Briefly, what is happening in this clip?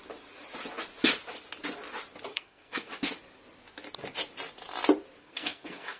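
White adhesive tape being pulled off and pressed onto a plastic RC car body, giving faint, irregular crackling and sticky tearing sounds, with a few sharper crackles along the way.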